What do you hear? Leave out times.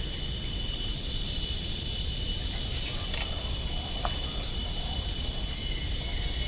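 Steady chorus of insects, several high, even drones held at once, over a faint low rumble.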